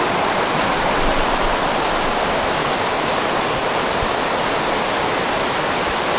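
Steady outdoor forest ambience, an even hiss, with a faint high chirp repeating about twice a second through the first half.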